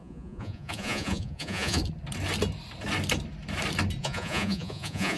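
Roller blind being raised by its pull cord, in a run of short scraping pulls about two a second.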